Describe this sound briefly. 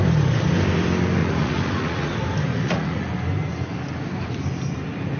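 Steady roadside traffic noise.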